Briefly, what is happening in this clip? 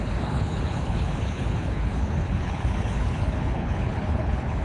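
Steady traffic rumble from the road and the highway overhead, with a truck passing along the road. A few short sharp knocks stand out.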